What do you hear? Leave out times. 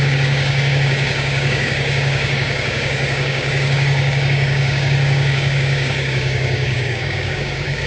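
Farm tractor's diesel engine running steadily under load while pulling a forest plough through the soil.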